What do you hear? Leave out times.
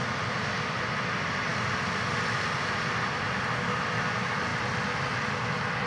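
Steady distant drone of a fleet of John Deere 8000R-series tractors pulling Amadas six-row peanut combines at work across a field.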